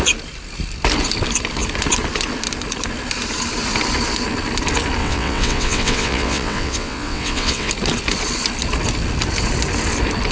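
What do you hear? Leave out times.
Mountain bike running fast down a dirt bike-park trail: tyres rolling over the dirt and the bike rattling over rough ground, with a heavy low rumble of wind on the microphone.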